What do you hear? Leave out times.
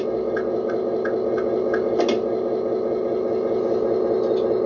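The sound unit of an RC Scania 113 model truck plays a diesel engine idle through its small speaker.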